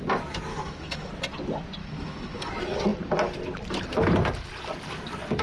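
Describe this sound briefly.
Sharp knocks and clunks against an aluminium dinghy's hull, over water noise around the boat, while a hooked fish is netted over the side.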